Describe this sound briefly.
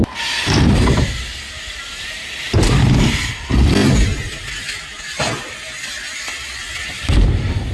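BMX bike riding wooden ramps: tyres rolling with several heavy thumps as the bike hits the transitions and lands.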